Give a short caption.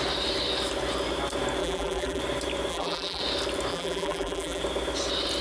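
Close-miked eating of noodle soup: slurping and chewing, with a few sharp clicks of a spoon or chopsticks against a glass bowl.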